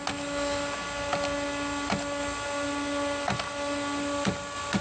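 Keys pressed one at a time on a computer terminal's keyboard, about five sharp clicks a second or so apart, over a steady electrical hum.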